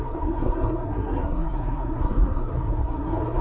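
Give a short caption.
Wind rumble and road noise from riding an electric bike on a street, with a steady whine throughout.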